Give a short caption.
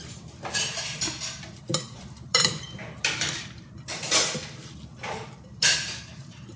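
A wire whisk rattles against the sides of a measuring jug in short bursts as a dressing is whisked. After a break, the dressing is poured and scraped out onto the salad.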